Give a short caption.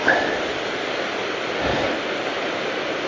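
Steady, even rush of fast-flowing creek water in the canyon below.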